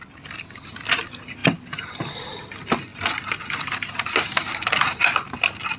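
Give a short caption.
Scattered light plastic clicks, taps and rustling as wires and plug connectors are handled and pressed onto a robot vacuum's main circuit board, with a few sharper clicks.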